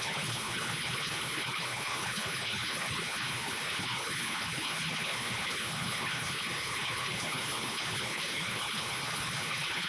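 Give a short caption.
Water running steadily from a low-flow Roadrunner shower head into a shower stall, an even hiss that does not change.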